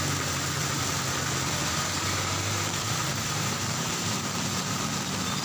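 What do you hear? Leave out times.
Heavy rain falling on a wet city street, a steady loud hiss, with the engines of passing cars and motorcycles swelling and fading several times under it.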